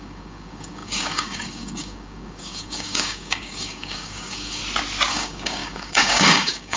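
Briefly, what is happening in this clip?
A cardboard box being opened by hand.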